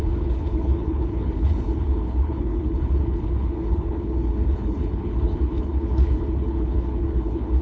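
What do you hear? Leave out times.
Cabin noise of a Boeing 737 taxiing: the jet engines at low taxi power give a steady deep rumble with a steady hum over it.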